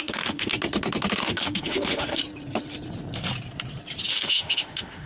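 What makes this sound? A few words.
hammer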